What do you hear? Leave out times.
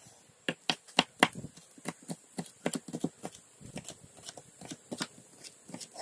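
Chef's knife chopping green vegetable strips on a wooden cutting board.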